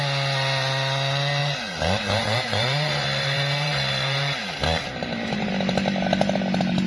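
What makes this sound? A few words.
chainsaw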